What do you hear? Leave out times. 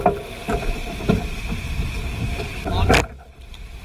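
Water rushing along the hull of a Young 88 keelboat sailing hard and heeled, mixed with wind buffeting the camera microphone.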